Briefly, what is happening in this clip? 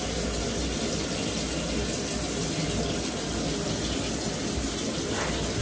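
Bathroom sink tap running steadily.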